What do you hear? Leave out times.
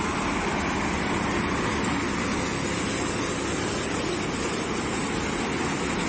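Combine harvester running steadily while cutting standing wheat, its engine and machinery making one loud, even noise.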